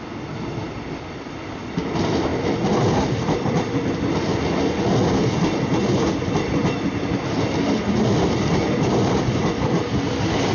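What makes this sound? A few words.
electric train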